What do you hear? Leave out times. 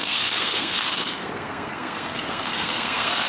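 Homemade cardboard-tube rainstick being tilted, its filling trickling through the tube with a rain-like hiss.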